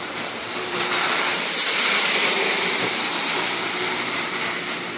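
High-pressure misting nozzles hissing steadily as they spray fine water mist for cooling. A broad rushing noise swells up about a second in and fades back down near the end.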